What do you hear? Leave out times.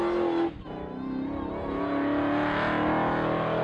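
Supercharged engine of a Toyota Hilux mini truck revving hard during a burnout over the hiss of spinning rear tyres, its pitch climbing and falling again and again with several sudden drops as the throttle comes off.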